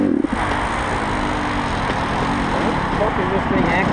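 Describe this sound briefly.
Dirt bike engine revving up and down as it is ridden, its pitch rising and falling with the throttle.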